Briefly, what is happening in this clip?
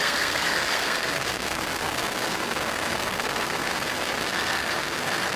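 Flex-wing microlight trike in cruising flight: the engine and propeller run steadily under a loud rush of wind on the microphone, with a high tone running through it.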